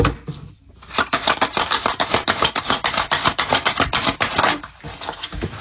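A tarot deck being shuffled by hand: a quick even run of card slaps, about nine a second, lasting some three and a half seconds, after a single tap near the start.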